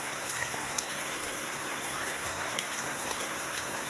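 Heavy rain falling steadily onto a waterlogged, muddy courtyard, a dense hiss with scattered sharper drop ticks.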